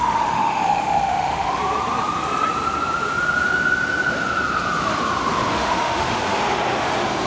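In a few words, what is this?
fire engine siren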